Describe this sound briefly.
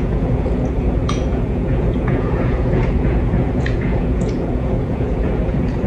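Metal spoon faintly clicking against a ceramic bowl of raspberries, a few scattered light clicks over a low steady room hum.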